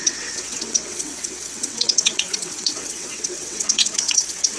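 Hotdogs frying in oil in a pan: a steady sizzle with irregular sharp crackles and pops of spattering oil, bunching into quick runs about two and four seconds in.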